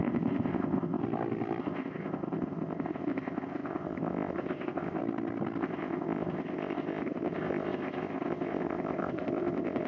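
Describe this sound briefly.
A boat's engine running steadily at an even speed, a constant droning hum.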